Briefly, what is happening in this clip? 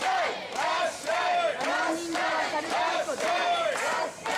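Mikoshi bearers shouting a rhythmic carrying chant in chorus as they carry the portable shrine. The many voices keep up a steady beat of short calls without a break.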